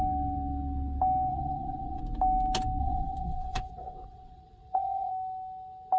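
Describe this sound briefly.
Silverado's engine running.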